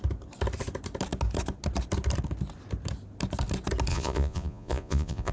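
Keystrokes on a computer keyboard, typed in quick runs of clicks with short pauses between them.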